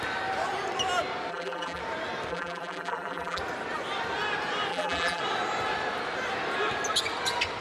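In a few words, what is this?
basketball dribbling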